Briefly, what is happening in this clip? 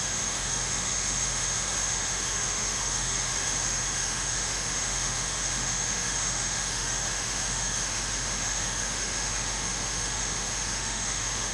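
BMW X5 4.8is's 4.8-litre V8 idling steadily, an even low hum.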